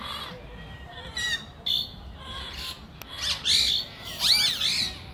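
Infant long-tailed macaque giving high-pitched squealing cries. A few short chirps come first, then a run of louder rising-and-falling squeals in the second half.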